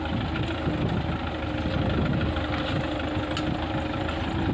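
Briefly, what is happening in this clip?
Farm tractor's diesel engine running steadily under load as it pulls a tine cultivator through the soil.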